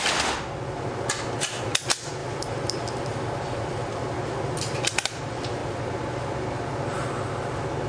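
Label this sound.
rifle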